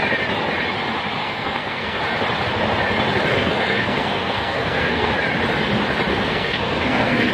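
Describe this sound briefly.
LHB passenger coaches of an Indian express train passing close by at speed: a steady loud rush of wheels running on the rails.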